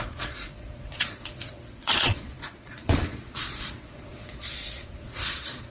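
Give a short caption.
Small plastic and metal model-kit parts handled between the fingers: a few sharp clicks and taps.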